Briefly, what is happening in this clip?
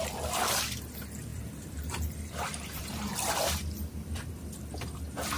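Water being worked through a wet, soaked area rug during washing: irregular swishes and trickles of water.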